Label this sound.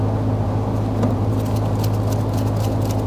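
screwdriver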